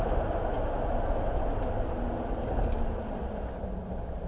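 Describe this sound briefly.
Car running, heard from inside the cabin.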